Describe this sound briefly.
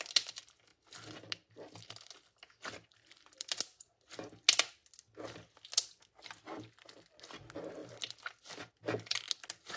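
Thick glossy slime being stretched, folded and pressed by hand, giving off irregular sharp clicks, pops and crackles.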